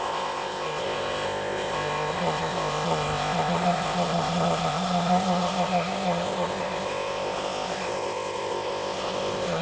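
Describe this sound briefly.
Two-stroke petrol chainsaw sawing through a branch at high revs.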